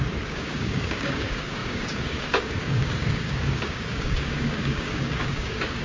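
Steady rain falling, with scattered drops ticking on a surface and one sharper drop tap about two seconds in.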